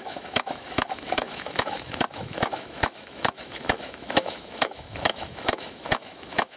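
Steady hammer blows on a large nail being driven into a wooden fence rail, with the nail held in pliers, about two or three sharp knocks a second.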